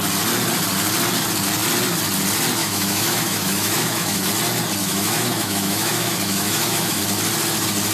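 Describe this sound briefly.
Supercharged V8 engine of a Holden Gemini drag car idling loudly.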